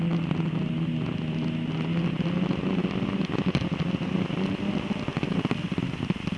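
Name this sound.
car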